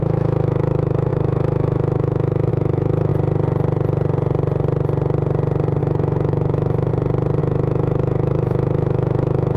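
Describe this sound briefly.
Motor scooter engine running at a steady speed while riding up a rough concrete and gravel track.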